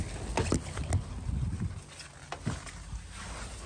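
Car door being opened and someone climbing into the seat: a handful of sharp clicks and knocks from the handle, latch and door, with low wind rumble on the microphone that dies away about halfway through.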